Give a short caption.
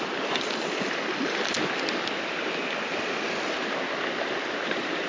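Steady rush of a shallow creek flowing over rocks.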